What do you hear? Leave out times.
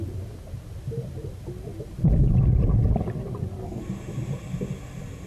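Scuba diver breathing through a regulator underwater.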